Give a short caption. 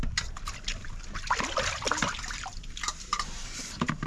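Liquid pouring and splashing.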